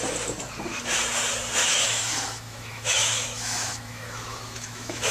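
Young kitten hissing defensively: three breathy hisses, each about a second or less, spaced roughly two seconds apart.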